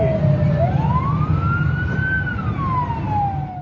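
Emergency vehicle siren wailing in a slow rise and fall, climbing from about a second in and falling again toward the end, over a steady low rumble of city traffic.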